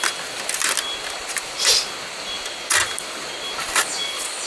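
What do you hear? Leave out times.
Camp gear being unpacked by hand: irregular rustles of bags and fabric with sharp clicks and clacks as a small folding aluminium table is taken out and set up, over a steady background hiss.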